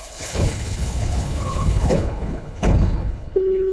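Tobu 9050-series train doors sliding: a rush of hissing noise, then two heavy thuds as the door panels reach their stops. Near the end comes a steady tone about a second long.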